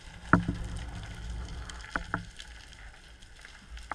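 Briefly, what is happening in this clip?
Underwater sound picked up through an action camera's waterproof housing during a spearfishing dive.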